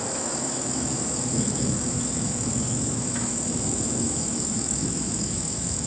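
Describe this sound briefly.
Steady night chorus of crickets and other insects.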